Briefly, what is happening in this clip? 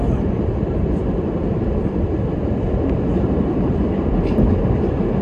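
Budd R32 subway car running at speed, heard from inside the car: a steady rumble of wheels on rail and motors, with a few sharp clicks here and there.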